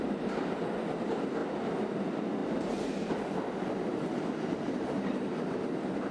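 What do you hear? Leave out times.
Westinghouse R68 subway train pulling out of the station and running away along the track, a steady loud rumble of wheels on rail.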